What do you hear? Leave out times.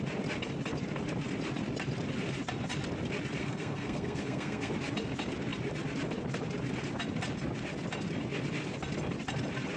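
Power forging hammer striking a red-hot steel block, a dense, steady clatter of rapid sharp knocks over loud machine noise.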